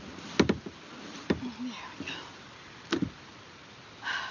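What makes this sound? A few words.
kayak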